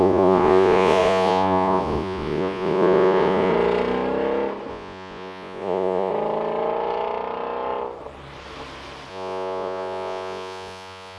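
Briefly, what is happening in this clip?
Ford Mustang Shelby GT's V8 revving hard as it pulls away, its pitch rising and dropping through several upshifts. Later, other sports cars accelerate away in turn through their gears, with tyre hiss on wet tarmac.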